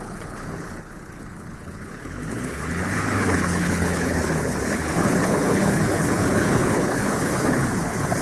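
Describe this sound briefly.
Jeep Wrangler JK's engine revving hard in repeated rises and falls as it drives through deep mud, with the tyres churning and spraying mud.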